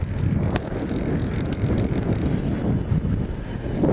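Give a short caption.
Wind buffeting the microphone of a handlebar-mounted camera on a bicycle riding down a paved street: a steady low rumble, with a few sharp ticks.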